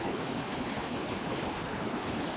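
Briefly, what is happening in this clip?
River water pouring over a concrete weir into churning whitewater: a steady, even rush of falling water.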